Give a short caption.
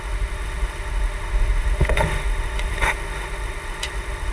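A mountain bike rolling over a dirt singletrack, heard from a helmet camera, with a steady low rumble of wind and trail noise.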